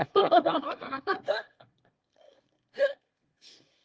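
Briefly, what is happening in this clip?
A person laughing.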